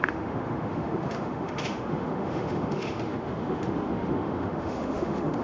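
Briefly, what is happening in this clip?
Feral pigeon cooing repeatedly.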